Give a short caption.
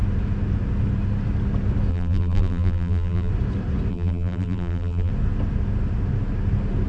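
Vehicle engine idling with a steady low hum.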